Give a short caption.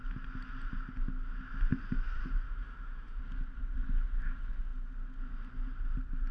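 Skis sliding over packed snow, with wind buffeting the camera's microphone.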